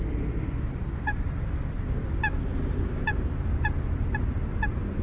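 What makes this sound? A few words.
waterbird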